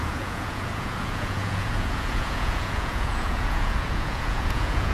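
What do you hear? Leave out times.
City street traffic noise, a steady rumble of passing cars.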